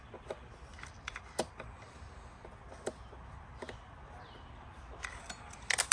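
Sparse light clicks and ticks of a hand screwdriver turning a screw into a mobility scooter's plastic frame, with a quick flurry of clatter about five and a half seconds in.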